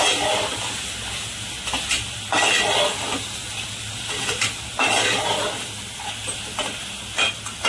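Steel slotted spoon scraping and clinking against an aluminium pot as chicken pieces are stirred in masala, in irregular strokes every second or so, over a faint sizzle of the frying spices.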